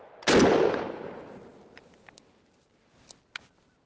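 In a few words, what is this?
shotgun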